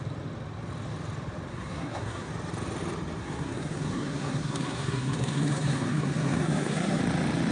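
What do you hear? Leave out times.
A pack of quarter midget race cars running laps on a small oval, their small single-cylinder engines buzzing at high revs, getting louder as the cars come closer.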